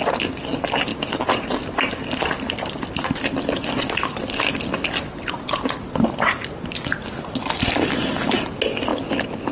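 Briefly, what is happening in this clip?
Close-miked chewing of a burger and cheesy poutine, full of small wet mouth clicks.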